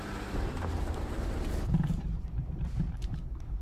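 Jeep Gladiator Rubicon running at a slow crawl under its crawl control system as it strains to climb a rocky ledge, a steady engine hum. About two seconds in, the sound turns to a deeper, muffled rumble with scattered knocks.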